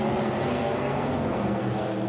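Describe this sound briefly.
Two drag-race cars launching side by side and accelerating hard down the strip, their engines climbing in pitch.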